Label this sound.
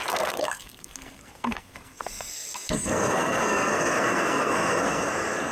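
gas stove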